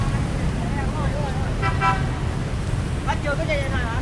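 Steady city traffic rumble, with a vehicle horn giving two short toots about two seconds in.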